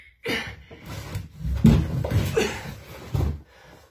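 Bumps, knocks and scuffing of a person clambering out of a plastic storage tub onto a tiled floor, a cluster of thumps with the loudest about two seconds in.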